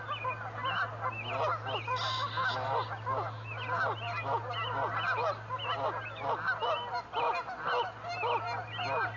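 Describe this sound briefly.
A large flock of geese honking continuously, with many overlapping calls. A steady low hum runs underneath.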